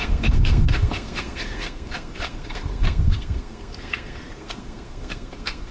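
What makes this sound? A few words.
spoon scraping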